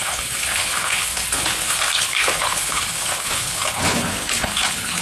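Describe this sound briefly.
Mussels in their shells sizzling and steaming in a hot non-stick wok, a steady frying hiss.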